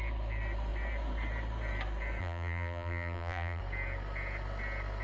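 JCB 3DX backhoe loader's diesel engine running at a steady low drone, with its reversing alarm beeping about two and a half times a second. A couple of brief knocks come through about midway.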